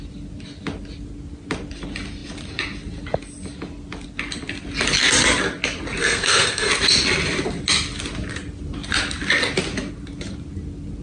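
A hollow plastic-bottle sculpture being handled, turned and shifted on a wooden table, giving light plastic clicks and taps. A louder stretch of scraping and clattering comes about four and a half seconds in, and another near the end.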